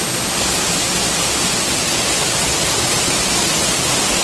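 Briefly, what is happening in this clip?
Steady, even hiss of ambient noise with no distinct events.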